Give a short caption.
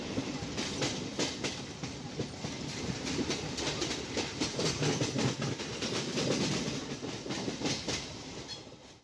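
Ride noise from inside a moving electric multiple-unit (EMU) suburban train by an open window: steady wheel-and-rail noise with many quick clicks from the wheels over the track.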